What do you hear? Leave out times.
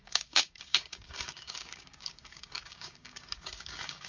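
Clear plastic packaging bag crinkling and being torn open as a toy tractor is unwrapped, the crackle coming and going in irregular spells, with a few sharp clicks.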